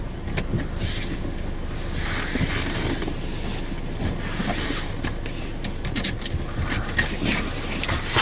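A steady low rumble and hiss in a car cabin at night, with scattered small clicks and rustles and a louder rustle near the end.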